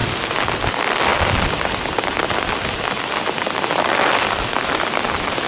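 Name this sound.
rain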